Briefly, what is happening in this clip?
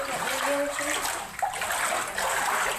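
Bare feet wading through ankle-deep floodwater on a house floor, with repeated splashes and sloshing as each step lands.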